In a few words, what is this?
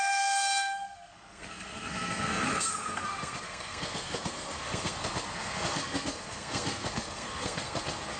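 train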